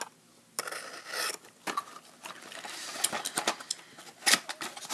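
An X-Acto hobby knife slitting the seal of a cardboard model-kit box: irregular scraping and rubbing strokes of blade on cardboard, with a sharp snap near the end.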